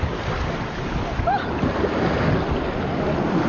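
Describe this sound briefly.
Lake water sloshing and splashing right at the microphone, mixed with wind rumbling on the microphone.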